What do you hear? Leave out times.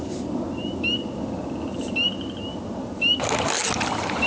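Outdoor nature ambience: many short, high, rising chirps from small animals, repeating irregularly over a steady hiss.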